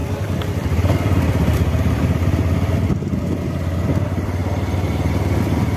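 A small two-wheeler's engine running steadily while riding, with road and wind noise.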